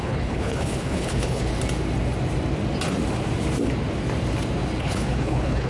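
Steady low background noise of a large store interior, with a few faint clicks and one short, loud knock about three and a half seconds in.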